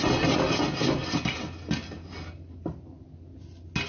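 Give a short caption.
Popcorn popping in a covered pan on residual heat after the hob is switched off.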